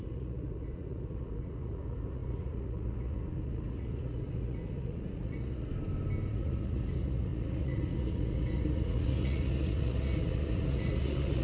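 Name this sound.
freight train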